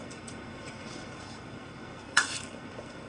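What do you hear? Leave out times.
Ramen being eaten from a metal pot: soft eating sounds and light clinks of utensils on the pot.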